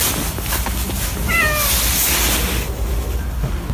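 A cat gives one short, high meow about halfway through.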